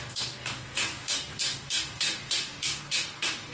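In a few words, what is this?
hammer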